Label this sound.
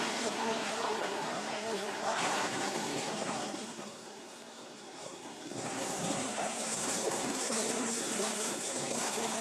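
foam shredder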